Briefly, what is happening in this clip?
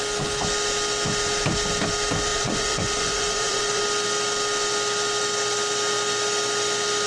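A machine, most likely a power tool or shop motor, running steadily with a constant whine.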